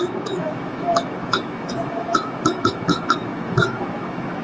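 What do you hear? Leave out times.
Stylus tapping and sliding on an interactive touchscreen board while writing: a string of faint, irregular clicks.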